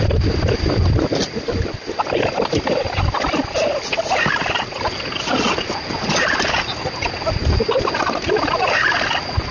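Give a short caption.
Thin bamboo strips being worked by hand and with a knife: irregular clicks, taps and scratchy scraping as the strips are split, shaved and handled, with a few dull knocks.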